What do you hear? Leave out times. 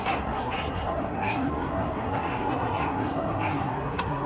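A Quaker parrot splashing as it bathes in a shallow birdbath.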